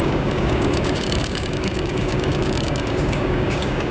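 Steady running rumble and hum of a high-speed passenger train at speed, heard from inside the carriage.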